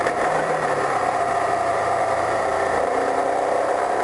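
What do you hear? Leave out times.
Open-wheel racing car's engine running at speed on track.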